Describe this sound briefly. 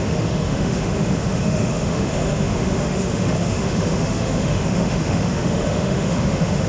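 Steady low rumble and hiss of railway-station ambience, unchanging throughout, with no distinct event standing out.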